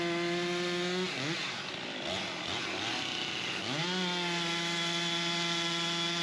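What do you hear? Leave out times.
Stihl gas chainsaws (a 462 and a 400 C) cutting through oak logs.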